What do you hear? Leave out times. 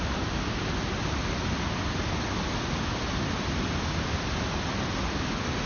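Steady roar of Iguaçu Falls: river water rushing through rapids and pouring over the falls into the gorge, an even, unbroken rush of white noise.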